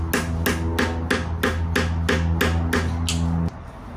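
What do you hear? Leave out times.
Hammer blows on a 10 mm socket used as a punch, packing bread into an engine's pilot bearing bore so the pressure will force the old pilot bearing out.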